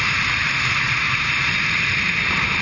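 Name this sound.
wind noise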